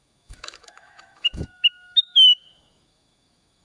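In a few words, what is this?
bulbul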